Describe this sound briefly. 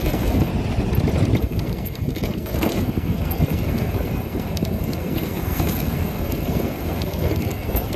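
Microbus driving along a rural road, heard from inside the passenger cabin: a steady low engine drone and road rumble.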